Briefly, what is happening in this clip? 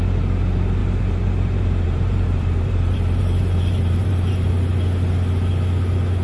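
Heavy truck's diesel engine idling steadily under the cab, a constant low hum.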